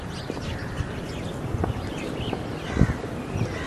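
Many small birds chirping over a low rumbling background, with a single thump about three seconds in.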